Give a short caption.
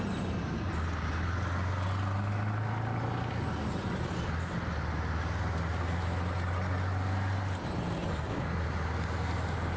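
Scania V8 diesel truck engine pulling under way, heard from inside the cab.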